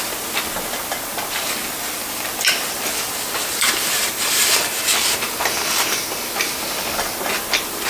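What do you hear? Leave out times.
Close-miked chewing of a crispy quesabirria crunchwrap: soft, wet mouth clicks and smacks.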